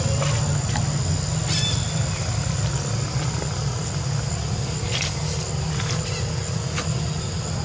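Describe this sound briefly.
Outdoor ambience: a steady high-pitched drone over a low rumble, broken by scattered short chirps and clicks.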